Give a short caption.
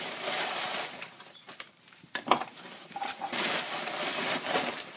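Chunks of dry ice clinking and knocking as they are handled and dropped into a plastic juice bottle, with a plastic bag crinkling in between.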